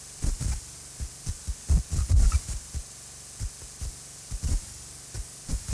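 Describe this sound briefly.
Irregular soft low thumps and rumbles of wind buffeting the eagle-nest camera's outdoor microphone.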